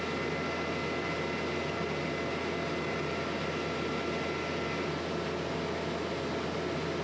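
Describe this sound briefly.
An engine running steadily at high speed after revving up, with a constant hum and rushing noise.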